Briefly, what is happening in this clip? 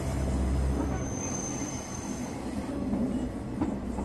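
KiHa 120 diesel railcar under way, heard from the gangway between two coupled cars.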